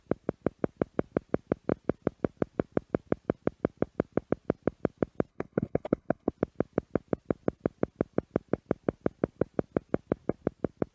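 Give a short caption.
Theta-rate pulsing tone for brainwave entrainment.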